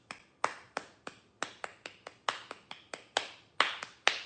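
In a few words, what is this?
hand clap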